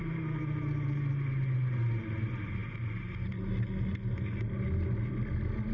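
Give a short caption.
Wind rushing over a handlebar-mounted GoPro's microphone and a mountain bike's tyres humming on tarmac during a fast downhill run.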